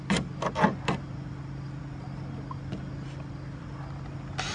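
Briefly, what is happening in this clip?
A power drill driving screws into a car's side skirt in a series of runs.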